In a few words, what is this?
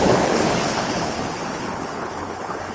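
sea waves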